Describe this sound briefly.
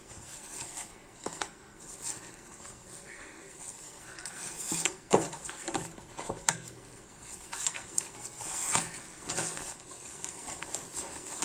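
Hands handling a clear plastic polybag and a cardboard packaging insert: irregular crinkling and rustling with scattered sharp crackles.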